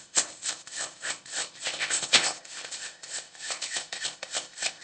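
A deck of cards being shuffled by hand, the cards slapping together in short strokes about three times a second, loudest a little past the middle.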